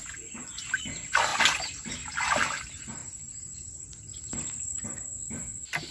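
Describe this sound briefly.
Hands pulling wet water weed and sweeping through shallow floodwater beside a wooden boat: irregular splashes and wet rustling.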